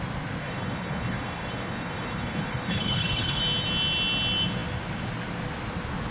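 Steady rain falling over a wet city street, with car traffic. About halfway through, a high pitched tone sounds for about two seconds, louder than the rain.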